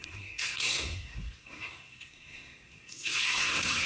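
A short splash of water about half a second in, then from about three seconds in a kitchen tap running steadily into a stainless steel sink.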